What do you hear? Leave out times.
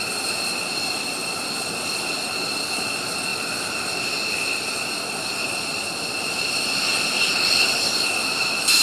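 F-15 Eagle jet engines running on the ground: a steady high-pitched turbine whine over a continuous rush.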